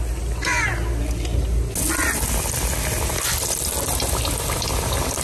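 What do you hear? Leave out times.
Hot oil in a karahi sizzling and bubbling with fine crackles as a gram-flour pakora deep-fries.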